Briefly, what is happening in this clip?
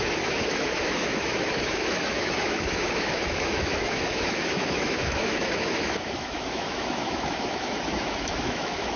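Shallow rocky river rushing over stones.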